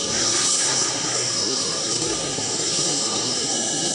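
Steady rushing of a gas burner flame as a plucked chicken is singed over it, with a constant high hiss above it and a few faint thin whistling tones.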